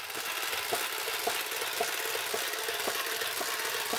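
Motorized crawling toy hand running: its small motor and plastic gears whir with a steady rattle, and a light click comes about twice a second as the fingers step.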